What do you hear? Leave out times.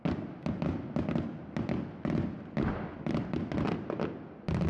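Aerial firework shells bursting.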